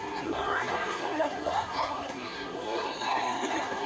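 A crowd of people chatting at once, many voices overlapping with no single speaker standing out.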